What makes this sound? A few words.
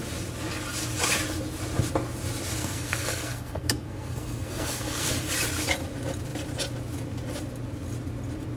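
locking pliers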